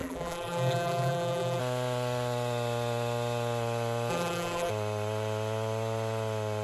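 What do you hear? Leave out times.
Ported Homelite Super XL Auto two-stroke chainsaw cutting firewood rounds.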